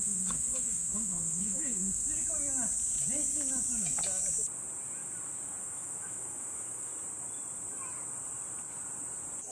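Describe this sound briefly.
A steady, high-pitched drone of insects.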